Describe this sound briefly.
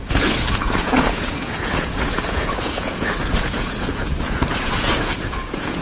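Mountain bike riding along a muddy, snow-dusted forest trail: a steady rumble of tyres and bike with frequent short knocks and rattles over the bumps.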